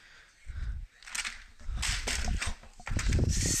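Plastic toy monster truck launching and tumbling: a few sharp plastic knocks about two seconds in, then a rumbling clatter near the end as it hits and rolls.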